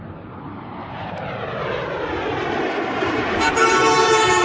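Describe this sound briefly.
Logo intro sting.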